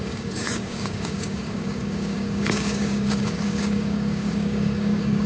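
Dry forest soil being dug and scraped with a bamboo-handled digging tool and pushed aside by hand: soft scratching and patter of earth, with one sharp tap about two and a half seconds in. A steady low hum runs underneath and grows slightly louder toward the end.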